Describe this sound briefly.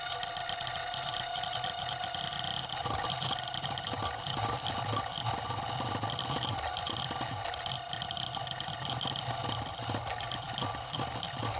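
Hexo+ camera drone's electric motors and propellers running on with a steady whining hum while the crashed drone is caught in tree branches, with frequent ticks and rattles as it knocks against twigs.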